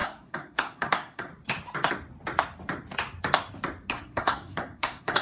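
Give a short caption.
Table tennis rally.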